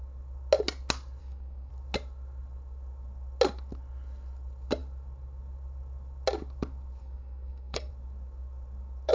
Sound effects > Objects / House appliances
A plastic cookie jar opening and closing.